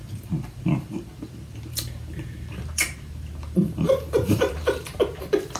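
A person chewing chewy candy, with soft mouth clicks. About three and a half seconds in come a series of short hummed "mm" sounds.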